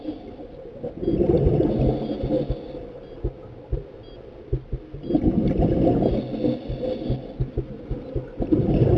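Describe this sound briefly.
A scuba diver breathing through a regulator underwater.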